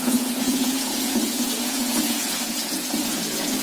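Water pouring in a steady stream from a plastic bucket through a plastic colander into another bucket, splashing as the old water is drained off live bait fish.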